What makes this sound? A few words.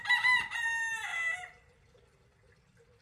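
rooster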